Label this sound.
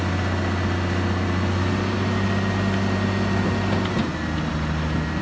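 dump truck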